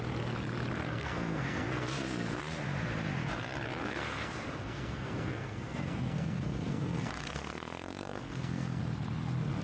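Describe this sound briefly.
Motocross bikes of the 250–450 cc class racing, their engines revving up and down continuously as the riders accelerate, shift and back off through the track's climbs and turns.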